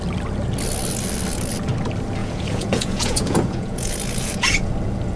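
Water splashing as a hooked striped bass thrashes at the surface beside the boat and a landing net goes in. The splashing comes in two bursts, about a second in and about four seconds in, over a low steady rumble.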